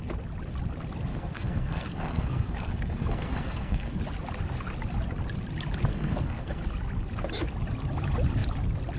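Wind rumbling unevenly on the microphone out on open water, with small waves lapping and splashing, one splash louder near the end. The sound cuts off abruptly to silence just before the end.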